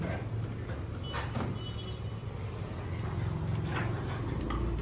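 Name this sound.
road traffic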